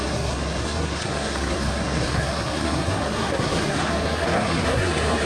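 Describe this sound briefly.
Mitsubishi dump truck's diesel engine running steadily as the truck drives over a muddy dirt track.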